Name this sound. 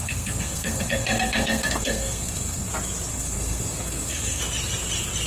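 spoon and pot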